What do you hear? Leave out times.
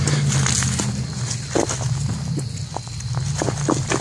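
Small off-road engine working hard up a rocky hill climb.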